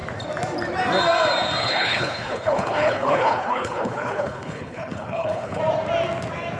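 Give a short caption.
Basketballs bouncing on a gym court among many spectators' voices and shouts that echo in the large hall, with a few short high squeaks.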